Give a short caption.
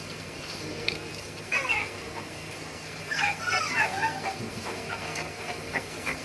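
Puppies whimpering and yipping in play.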